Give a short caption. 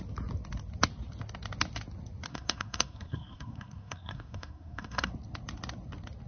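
Campfire of dry twigs and brushwood crackling, with irregular sharp pops over a low steady rumble.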